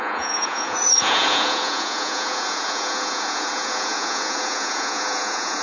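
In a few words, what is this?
subway train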